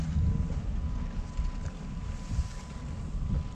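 Wind buffeting the microphone, an uneven low rumble, over outdoor street ambience.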